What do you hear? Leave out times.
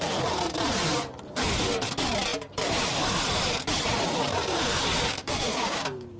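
Firewood bundling machine wrapping a bundle of split wood in stretch film.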